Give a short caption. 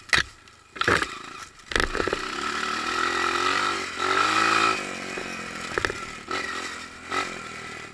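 Dirt bike engine revving up and down in repeated swells as it is ridden over a rough sandy trail. Frequent sharp knocks and rattles come from the bike jolting over the uneven ground.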